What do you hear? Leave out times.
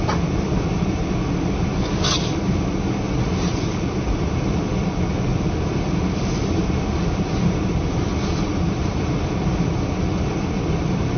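Steady low rumble of a car running, heard from inside the cabin, while its snow-covered windshield clears.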